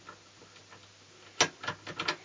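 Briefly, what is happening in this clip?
Brass Securit double euro lock cylinder and steel picks being handled and knocked against a bench vice.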